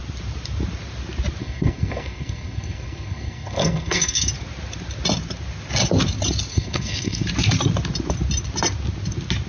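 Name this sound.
fire tongs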